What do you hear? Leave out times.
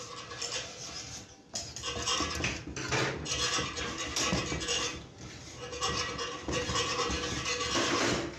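Metal parts of a hand sewing machine clinking, scraping and knocking together as a steel shaft is fitted into the machine's frame and tools are handled, with several sharp knocks.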